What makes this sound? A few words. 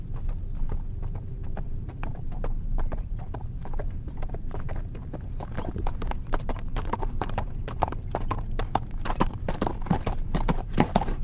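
horse hooves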